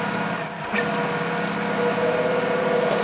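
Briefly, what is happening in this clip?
Delta DP220 drill press running with a small twist bit drilling through a thin metal disc, a steady machine whine.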